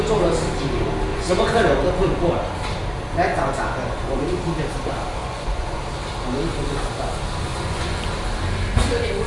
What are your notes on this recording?
In the restaurant, Binaural recordings, Zoom H4n+ Soundman OKM II